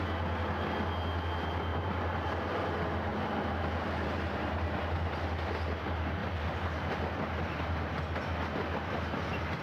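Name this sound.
freight train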